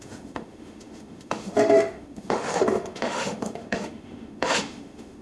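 Knife blade scraping chopped vegetables across a wooden chopping board into a metal bowl: a handful of scrapes and knocks against the board and bowl, the loudest about one and a half seconds in with a brief metallic ring.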